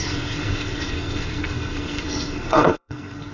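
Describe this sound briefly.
Yogurt and gram-flour (besan) batter pouring steadily from a jug into a kadai of cooking masala.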